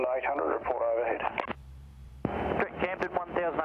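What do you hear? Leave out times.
Voices over a light aircraft's VHF air-band radio and intercom.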